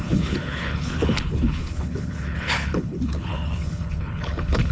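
Steady low hum of a boat's engine running, with scattered short clicks and knocks over it.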